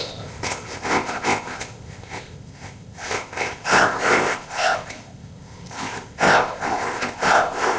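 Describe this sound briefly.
A Calciper hand saw with triple-ground teeth cutting through a dry wooden batten in quick back-and-forth strokes, the teeth rasping through the wood, with two short pauses.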